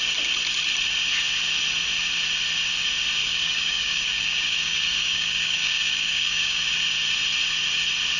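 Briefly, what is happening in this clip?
Steady hiss of background noise.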